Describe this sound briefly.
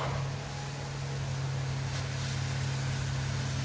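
Hot-water carpet extraction: the steady drone of the extraction machine's vacuum pulls through the wand as it sprays and sucks solution from the carpet.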